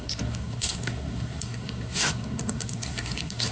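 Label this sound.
slime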